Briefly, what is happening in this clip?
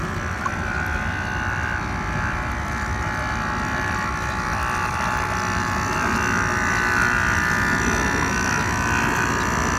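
Small motor of a radio-controlled model boat running with a steady whine, growing louder as the boat comes closer.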